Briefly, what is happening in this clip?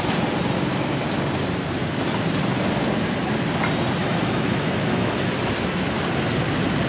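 Steady noise of busy street traffic, thick with motorbikes passing close by.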